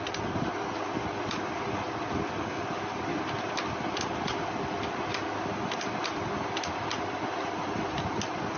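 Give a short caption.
Sharp, irregular plastic clicks and taps as hands handle the plastic casing and switch area of an electric blower, more than a dozen in all, over a steady background noise.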